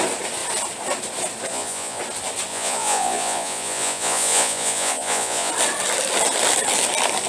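Scattered rustles, light knocks and footsteps of shopping being unloaded from a minivan's open tailgate and carried in, busiest from about four and a half seconds on as someone passes close by. A short falling bird call about three seconds in, over a steady high hiss.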